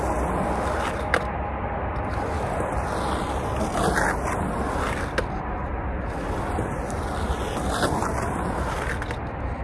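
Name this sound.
skateboard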